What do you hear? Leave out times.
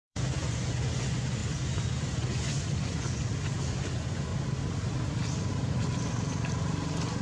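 Steady low rumble like a motor running nearby, with a few faint clicks over it.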